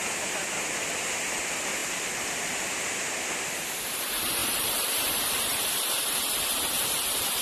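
Heavy rain and hail pelting down in a steady hiss; the sound shifts and grows slightly louder about three and a half seconds in.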